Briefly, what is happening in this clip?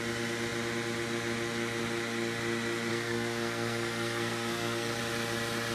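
Petrol-engined inflator fan running steadily at full speed, blowing cold air into a hot air balloon envelope during cold inflation: an even engine hum with a faint high whine.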